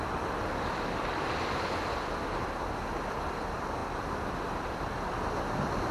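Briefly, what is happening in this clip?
Steady wash of sea surf breaking over a rocky shore, with wind noise on the microphone.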